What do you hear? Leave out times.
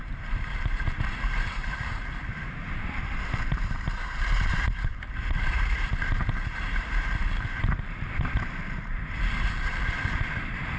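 Skis hissing and scraping over packed snow on a downhill run, mixed with wind rushing over the microphone. The hiss swells and eases with the turns, and scattered sharp knocks come through.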